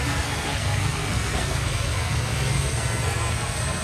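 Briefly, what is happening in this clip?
Steady outdoor din: a low rumble, like nearby traffic or engines, under indistinct background voices.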